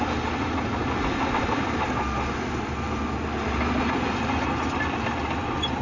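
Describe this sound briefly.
Diesel engine of a Shantui crawler bulldozer running steadily under work.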